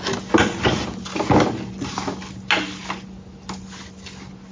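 A shop rag wiping down a metal dry-sump oil tank, with a few sharp light knocks and clicks as the tank and its fittings are handled; the loudest come about half a second, a second and a half, and nearly three seconds in.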